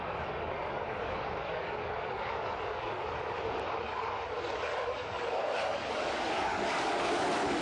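Jet noise from the twin EJ200 turbofan engines of a Eurofighter Typhoon: a loud, steady rushing noise that swells about five and a half seconds in.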